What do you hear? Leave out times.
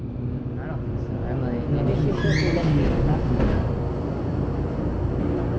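Steady low hum of a shop interior lined with refrigerated display cases and coolers, with faint background voices.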